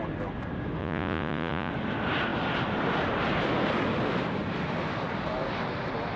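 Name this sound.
jet airliner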